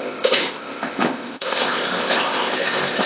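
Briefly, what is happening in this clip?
A couple of light knocks.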